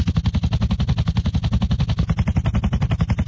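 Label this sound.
test signal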